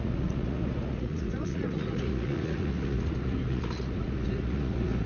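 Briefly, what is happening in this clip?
Steady low engine and road rumble of a car heard from inside its cabin while it drives slowly, with a few brief clicks.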